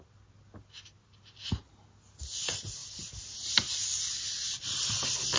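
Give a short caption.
A hand rubbing flat across a sheet of paper laid on wet paint on a Gelli gel printing plate, pressing the paper down to pull a monoprint.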